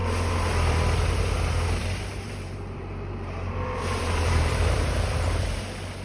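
Spedo Fruipick tractor-driven hydraulic trunk shaker clamped on a young olive tree, shaking it to drop the olives. The engine and shaker drone rise in two surges, one for the first two seconds and another from about four to six seconds, then ease off.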